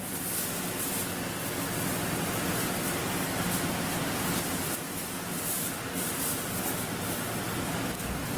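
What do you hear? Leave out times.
Steady rushing noise with a low hum under it.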